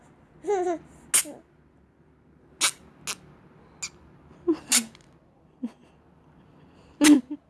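Young baby cooing and giggling: a short gliding coo about half a second in, then a string of brief, sharp breathy squeals and huffs scattered over several seconds, the loudest near the end.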